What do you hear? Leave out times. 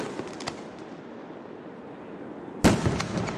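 Fireworks display: sharp bangs of bursting shells.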